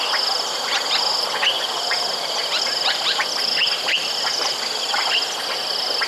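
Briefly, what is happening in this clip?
Insect chorus trilling steadily in a fast pulsing rhythm.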